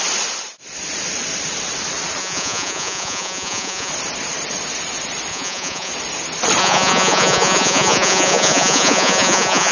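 Heavy, steady rush of a waterfall in full monsoon flow. It drops out briefly about half a second in and is louder from about six and a half seconds in.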